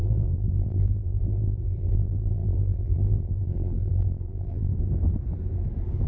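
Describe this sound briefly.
Wind buffeting the microphone of a handlebar-mounted camera on a road bicycle descending at speed, over a steady low rumble of the tyres on tarmac. Scattered small clicks and knocks sound throughout.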